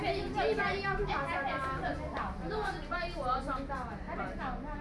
Da'an District, Taipei - chatting
A group of students chatting, Sony PCM D50 + Soundman OKM II
台北市 (Taipei City), 中華民國, May 2013